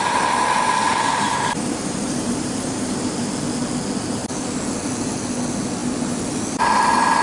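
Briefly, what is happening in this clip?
Airbrush and compressor running: a steady hiss of air. In three louder stretches a steady high whine sounds over it, each starting and stopping abruptly, the last running on.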